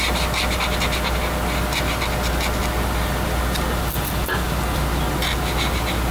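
Black brush-tip marker stroking and scratching on paper while filling in an area solid black: quick, closely spaced strokes in the first second and a half, then sparser strokes, with one sharper tap about four and a half seconds in, over a steady low hum.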